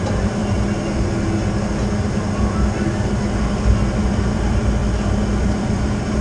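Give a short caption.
Steady low machine hum with an even hiss, unchanging throughout, with a few faint knocks.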